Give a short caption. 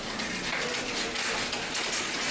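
Students' paper sheets rustling and crinkling, with many short snips and clicks from scissors and desk handling scattered throughout.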